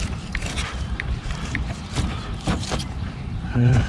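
Fillet knife working catfish fillets on a cutting board: light, scattered taps and scrapes over a steady low outdoor rumble.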